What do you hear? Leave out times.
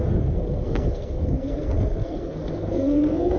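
Electric scooter hub motors whining while riding, the pitch rising and falling with speed, over heavy wind rumble on the microphone.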